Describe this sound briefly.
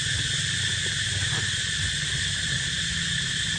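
Steady, high-pitched insect drone, typical of a cicada chorus, over a low rumble, with a few faint short clicks.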